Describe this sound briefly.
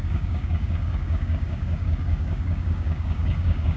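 Twin ALCo WDG3A diesel locomotives with 16-cylinder turbocharged engines working hard under heavy throttle as they accelerate a passenger train from a standstill. The deep, steady engine rumble grows louder as the locomotives draw nearer.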